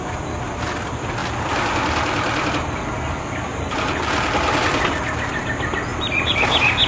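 Songbird singing in loud, harsh, scratchy stretches, then breaking into a fast, tightly spaced run of short sharp chirping notes about six seconds in.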